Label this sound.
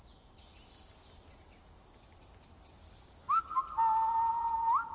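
whistling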